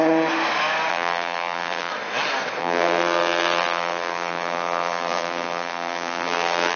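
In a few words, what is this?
motorcycle engine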